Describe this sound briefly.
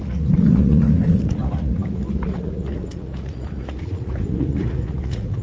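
Muffled, indistinct voices of people talking as they walk, with scattered light clicks of footsteps on a paved path.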